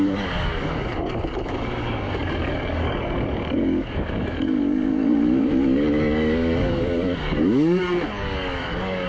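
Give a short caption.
2023 KTM 300 EXC two-stroke single-cylinder engine being ridden hard on a dirt trail, its pitch rising and falling again and again with the throttle and gear changes, with several sharp revs up.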